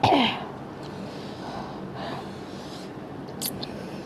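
Two people eating mutton curry and rice by hand over the steady noise of an electric fan. About a quarter second in comes a short voiced sound that falls in pitch, and a sharp click a little past three and a half seconds.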